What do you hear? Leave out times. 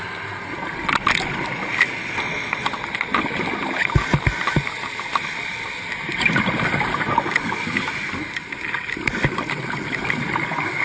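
Scuba regulator breathing heard underwater.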